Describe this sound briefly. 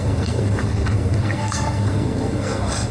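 Close-miked chewing of soft steamed momo dumplings: faint wet mouth sounds with scattered small clicks.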